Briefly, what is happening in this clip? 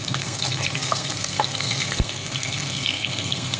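Onion and green chilli pieces sizzling and crackling in hot oil with cumin seeds in a kadai. A wooden spatula stirs them, knocking against the pan a few times.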